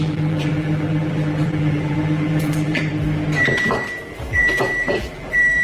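Microwave oven running with a steady hum while heating a cup of milk. A little over three seconds in it stops and gives its end-of-cycle beep, a high single tone repeated about once a second, three times, with a few light knocks among the beeps.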